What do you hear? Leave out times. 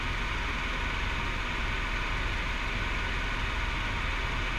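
Helicopter in steady cruise heard from inside the cabin: an unbroken drone of engine and rotor, with a deep low rumble and a cluster of steady whining tones above it.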